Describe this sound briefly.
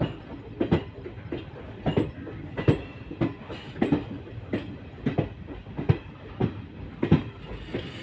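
Passenger train coach wheels clicking over rail joints at speed, heard from the open doorway, a quick uneven clickety-clack over a steady rumble. A faint high wheel squeal comes and goes as the train leans through a long curve.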